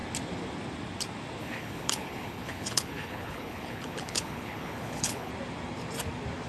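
Outdoor background noise, a low steady hiss, with a short sharp click about once a second.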